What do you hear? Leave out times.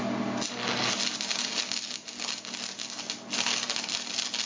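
Shielded metal arc (stick) welding with a 7018 rod on an AC buzz-box welder converted to DC by a bridge rectifier, rod on the negative lead. The arc strikes with a few pops.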